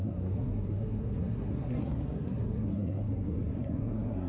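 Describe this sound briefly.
Yamaha MT-07 parallel-twin with an SC Project exhaust running under way, a steady deep rumble.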